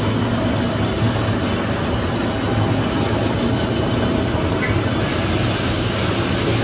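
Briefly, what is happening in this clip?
Five-block straight-line wire drawing machine (LZ5/560) running while drawing high-carbon steel wire: a steady mechanical drone with a low hum and a thin, steady high whine.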